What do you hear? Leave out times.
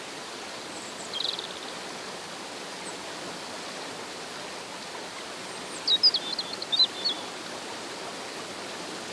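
Steady rush of a shallow river tumbling over a small waterfall.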